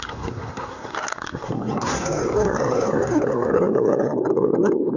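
Knocks and rustling as someone goes off a wooden platform, then about two seconds in a splash into the lake. A loud, muffled rush of bubbling water follows as the recording goes underwater.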